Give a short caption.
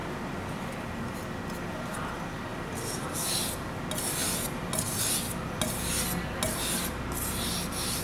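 Steel kitchen-knife blade (a Japanese gyuto) pushed back and forth across an Okudo suita natural whetstone.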